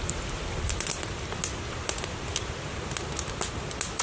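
Campfire crackling: irregular sharp pops and snaps over a low steady rumble.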